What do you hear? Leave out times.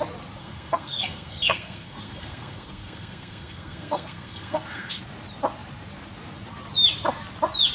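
Chickens clucking.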